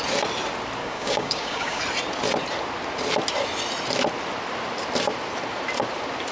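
Knife chopping on a wooden cutting board: about eight separate sharp cuts, roughly one a second, over a steady background hiss.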